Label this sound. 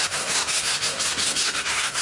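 sponge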